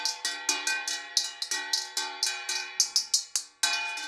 Sound effects > Objects / House appliances
quarter in bowl
I recorded a quarter bouncing around in a metal bowl. I do not remember what I recorded it with.
skitch, bowl, metal-bowl, skid, bouncing, coin, ching, metallic, metal, quarter